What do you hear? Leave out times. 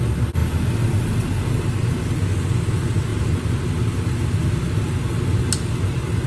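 Steady low whirring hum of a kitchen fan running, with a few short sharp clicks scattered through it.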